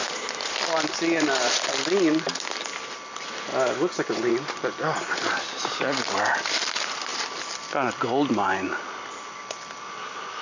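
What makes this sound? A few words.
footsteps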